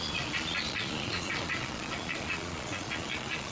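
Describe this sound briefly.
Great blue heron chicks' rapid, clacking calls, coming in repeated runs, over a steady low hum.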